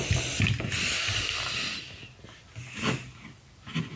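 Hands handling a small Bluetooth speaker and pressing the buttons on its base: faint rubbing with a few sharp clicks and knocks.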